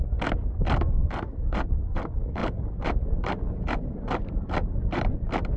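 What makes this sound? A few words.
marching footsteps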